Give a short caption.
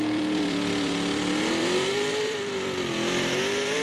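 Pro Modified four-wheel-drive pulling truck engines running at high revs. One engine climbs in pitch, blips up and down.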